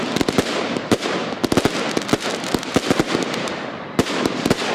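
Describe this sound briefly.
Professional fireworks display.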